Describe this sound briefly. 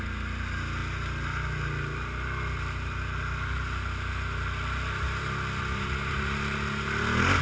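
ATV engine running as the quad is ridden through shallow water and mud, its pitch shifting with the throttle.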